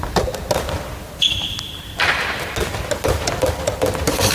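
Soft tennis play on a wooden gym floor: a string of sharp knocks from the rubber ball being struck and bouncing, along with footsteps, and a brief high squeak about one and a half seconds in.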